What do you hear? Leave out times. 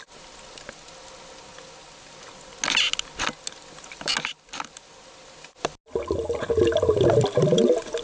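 Water sounds heard underwater through a camera's waterproof housing: scattered sharp clicks and knocks.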